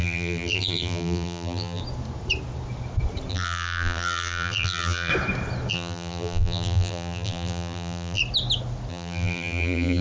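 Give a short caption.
Wild birds calling around a seed feeder: scattered short chirps.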